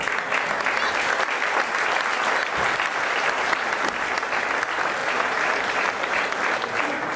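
Crowd of spectators applauding: a dense, steady clatter of many hands clapping at a loud, even level.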